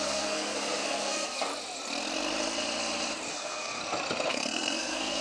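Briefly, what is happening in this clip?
Case 780B backhoe loader's diesel engine revving up and down again and again as the machine drives and works its front loader bucket, with a few sharp clanks.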